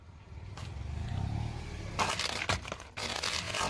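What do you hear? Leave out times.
Car tyre rolling over a plastic toy fire-rescue truck, the plastic body cracking and snapping in a run of loud cracks over the car's low rumble.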